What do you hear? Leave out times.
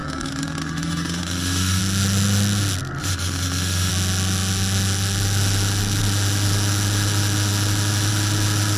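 Motorcycle engine running through a series of bends, its note falling and rising as it slows and pulls away again.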